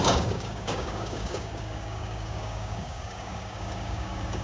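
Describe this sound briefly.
Komatsu skid steer's diesel engine running while its grapple crushes and tears apart an old camper.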